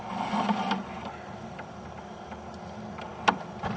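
A steady low machine hum, with a single sharp click about three and a half seconds in.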